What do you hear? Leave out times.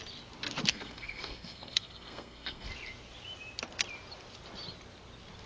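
Songbirds chirping in many short calls, with a few sharp clicks and knocks.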